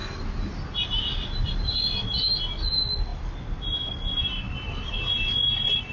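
Street ambience: a steady low traffic rumble, with faint high-pitched chirps coming and going over it.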